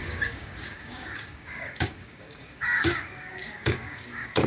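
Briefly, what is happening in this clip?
Heavy cleaver chopping into a large cobia on a wooden block.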